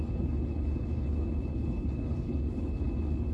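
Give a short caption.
Airbus A320neo cabin noise in flight: a steady, unbroken rumble of engine and airflow, with a few faint constant high tones over it.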